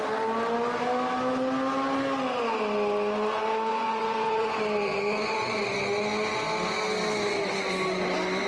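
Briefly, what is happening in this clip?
Sportbike engine held at high revs in one long, steady high-pitched drone while the bike spins the rear tyre around a standing person.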